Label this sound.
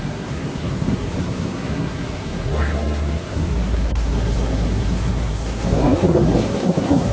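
thunderstorm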